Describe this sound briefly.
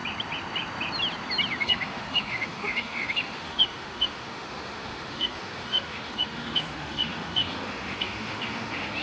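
Small birds chirping faintly in quick series of short, high notes, coming in several bursts over a low steady outdoor background.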